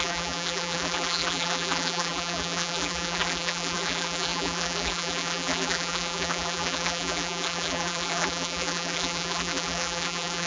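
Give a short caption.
Gentle rain falling steadily: an even, continuous hiss of rain on surfaces with fine drop patter.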